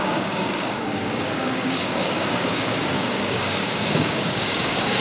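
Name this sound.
dominoes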